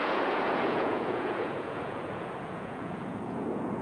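Jet noise from a formation of nine BAe Hawk trainers flying low overhead: a loud, dense rushing noise that is strongest in the first second and eases slightly as they pass.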